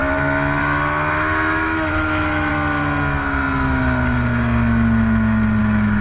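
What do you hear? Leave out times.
Engine of the vehicle carrying the camera under way on the road, its pitch climbing and falling back with the throttle.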